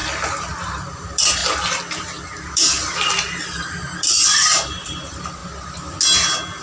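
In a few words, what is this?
spoon stirring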